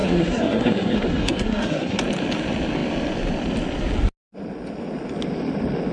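Metal spoon stirring and clinking in a steel camp pot, a few sharp taps, over a steady rushing background noise. After a cut about four seconds in, only a quieter steady rush remains.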